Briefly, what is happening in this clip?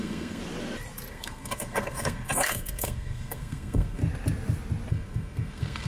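Car keys jangling on their ring at the ignition.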